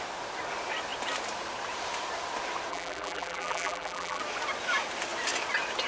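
A flock of wild turkeys calling faintly with scattered short clucks and yelps. The calls come more often and louder near the end.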